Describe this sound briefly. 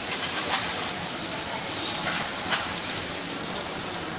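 Meat sizzling on a tabletop yakiniku grill as a steady hiss, over restaurant background noise.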